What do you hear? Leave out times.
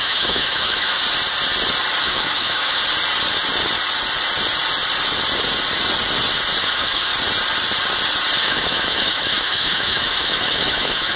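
Slurry (wet abrasive) blasting: a steady, loud hiss of the blast nozzle spraying a water-and-abrasive slurry against a painted concrete wall to strip the paint, with a fine crackle from the grit hitting the surface and an engine running underneath.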